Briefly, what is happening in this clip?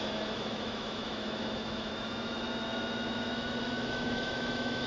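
Electric motors and propellers of an FPV aircraft whining steadily, picked up by its onboard camera along with wind noise. The pitch steps slightly up or down now and then as the throttle changes.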